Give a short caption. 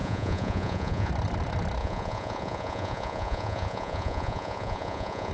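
1998 Mack E7-300 11.9-litre inline-six turbodiesel idling steadily.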